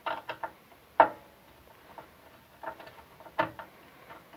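Hex key clicking and scraping in the hex-socket screws of the guard on a Ryobi RBDS4601G belt and disc sander as they are turned, with the motor off: irregular short ticks, the sharpest just over a second in.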